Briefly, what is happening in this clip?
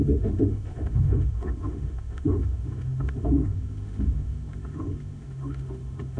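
Water lapping against the hull of an aluminum SeaArk boat: irregular low, hollow slaps and gurgles that swell and fade, with small ticks scattered through.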